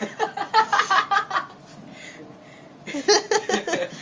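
People laughing in two bursts: one right at the start lasting about a second and a half, and another about three seconds in, each a quick run of pulsed laughs.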